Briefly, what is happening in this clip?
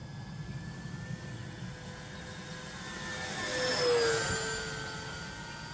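Twin electric motors and propellers of a Dynam B-26 Marauder RC warbird whining through a fast low pass.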